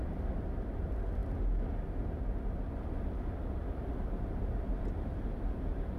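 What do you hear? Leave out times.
A car driving at highway speed, heard from inside the cabin.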